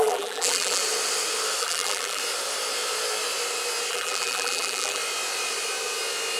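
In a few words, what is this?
chop saw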